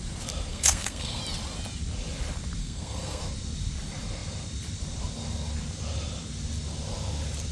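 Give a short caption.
Outdoor ambience with a steady low rumble on the microphone.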